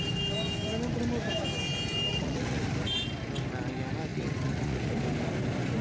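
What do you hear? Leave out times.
Busy street sound: motor scooters and traffic running under a murmur of people's voices.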